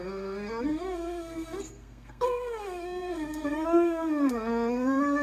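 Great Dane 'talking': long whining, howl-like cries that waver up and down in pitch, the dog's demand for a share of food. One cry ends about one and a half seconds in, a longer one follows half a second later and runs almost to the end, and another begins right at the end.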